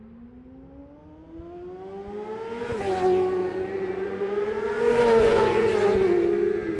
Jacksons Ln, Scarborough, UK - olivers mount road racing 2021 ...
bob smith spring cup ... 600cc group B qualifying ... luhd pm-01 mics to zoom h5 ...